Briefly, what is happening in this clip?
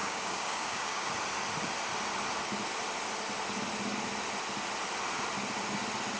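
Drill spinning a rubber decal-eraser wheel against the school bus's painted side panel, rubbing off decal.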